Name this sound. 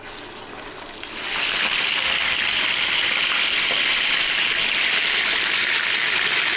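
frying food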